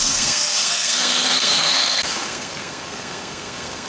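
Steady hissing rub of wood being worked by hand, which cuts off abruptly just over two seconds in, leaving near silence.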